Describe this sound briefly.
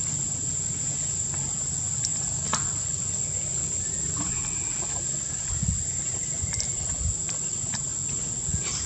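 Steady high-pitched drone of insects, with a low rumble underneath.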